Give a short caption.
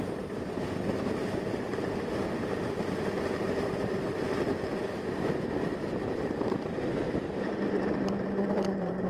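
Motorcycle engine running steadily on the move, heard through an onboard camera with road and wind noise.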